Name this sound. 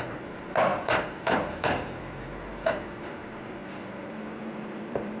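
knife chopping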